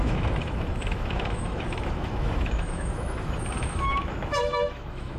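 Steady rumble and rattle from inside a bus driving slowly over a rough gravel road. About three-quarters of the way in, a vehicle horn gives a short toot.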